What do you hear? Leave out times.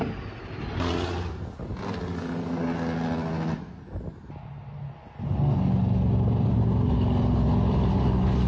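Diesel engines of semi trucks running as the trucks drive past, heard in a run of short clips.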